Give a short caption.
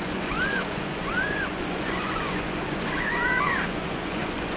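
Newborn Ragdoll kittens mewing as they nurse.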